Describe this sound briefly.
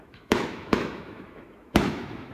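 Aerial firework shells bursting in steady succession.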